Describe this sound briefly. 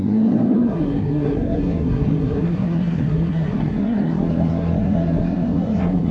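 A motor vehicle's engine running.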